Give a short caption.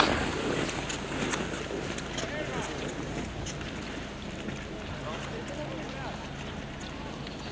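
A cross-country skier skate-skiing past close by.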